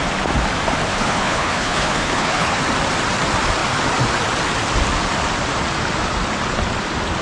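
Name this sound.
stream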